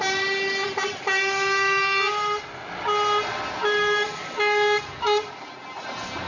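Truck horns blasting about eight times in a row, some short toots and some held for about a second, with the same steady pitch each time. The blasts stop about five seconds in, leaving the rumble of the passing trucks.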